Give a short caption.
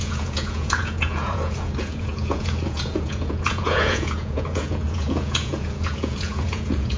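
Close-miked wet chewing and lip-smacking of gelatinous, sauce-covered braised pork, with sticky squelches as gloved fingers tear the meat. The small irregular clicks and smacks sit over a steady low hum.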